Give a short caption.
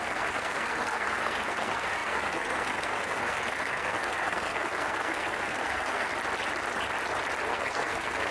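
Large crowd applauding steadily.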